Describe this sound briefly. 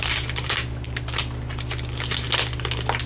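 Plastic snack wrapper crinkling in the hands in short, irregular bursts as the packet is handled and sweets are taken out.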